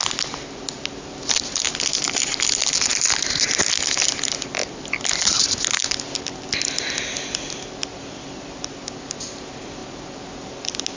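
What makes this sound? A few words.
candy wrapper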